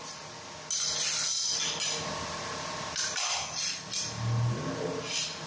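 Hand tools at work laying ceramic floor tiles: a scraping rush about half a second in, then a few short clinks and knocks.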